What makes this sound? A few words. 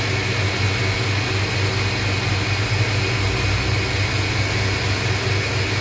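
hum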